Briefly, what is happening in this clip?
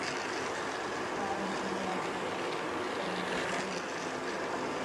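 Battery-powered toy train running on its plastic track, its small motor and gears whirring steadily.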